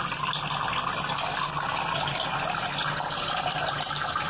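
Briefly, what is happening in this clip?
Homevacious chrome waterfall bathroom faucet running, a wide sheet of water pouring into a ceramic sink basin.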